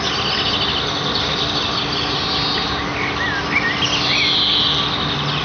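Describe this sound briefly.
Songbirds singing in repeated short twittering phrases over a steady faint background hum.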